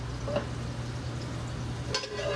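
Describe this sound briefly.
Metal tongs clicking and scraping a few times against a stainless steel pan while pasta and asparagus are handled, over a steady hiss and low hum.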